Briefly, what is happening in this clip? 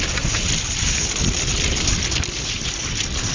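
Wind buffeting the microphone at speed, over a steady hiss of cross-country skis gliding fast along an icy set track on a downhill.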